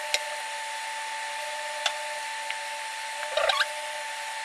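A silicone spatula scraping and tapping dry ground spices around a nonstick frying pan: a few light taps, then a short scrape about three and a half seconds in. A steady faint whine and hiss run underneath.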